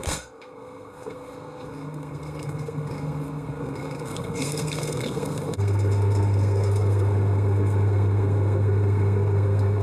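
A lump of clay slapped down onto a wooden bat on a pottery wheel, one sharp thud just after the start. From about six seconds in, the electric wheel motor hums steadily while wet clay squishes under the hands being centred and coned.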